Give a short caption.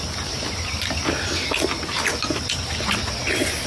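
Two people eating: quiet chewing and slurping from bowls, with scattered sharp clicks of chopsticks against porcelain bowls.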